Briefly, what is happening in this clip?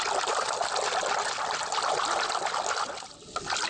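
Water splashing and sloshing in a plastic basin of soapy water as hands swish and scrub a plastic toy animal in it. The splashing runs in two stretches.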